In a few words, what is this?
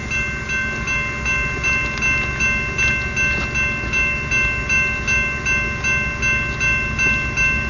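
crossing bell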